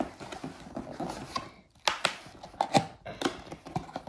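A sharp tool jabbing and scraping at the packing tape on a cardboard box: an irregular run of sharp taps and scrapes, louder in the second half.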